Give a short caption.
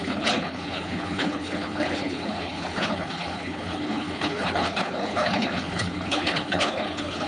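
Hitachi hydraulic excavator's diesel engine running steadily under digging load, with scattered knocks and clatter as the bucket scrapes into the soil bank and loosens clods and stones.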